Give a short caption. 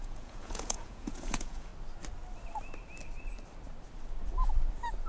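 Small birds chirping in short high calls, with scattered clicks and rustles and a steady low rumble of wind on the microphone.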